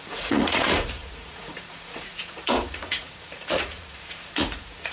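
Sharp slaps on a wooden tabletop as hidden playing cards are thrown down: a loud double slap about half a second in, then three single ones roughly a second apart, each a little quieter.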